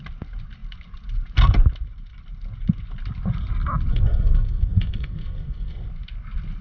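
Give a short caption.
Muffled underwater sound from a camera under the sea.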